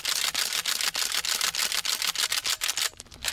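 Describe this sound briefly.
Maverick 88 pump-action 12-gauge shotgun racked rapidly over and over, its slide clacking as it cycles mini buckshot shells through an OPSol Mini-Clip adapter and ejects them.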